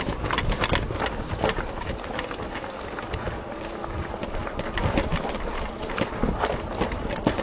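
Fat tyres of a folding electric bike rolling over a loose stony trail. Stones give many irregular clicks and knocks over a steady low rumble.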